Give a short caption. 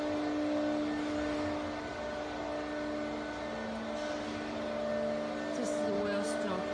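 Steady hum of injection moulding machines running in a factory hall, several tones held throughout.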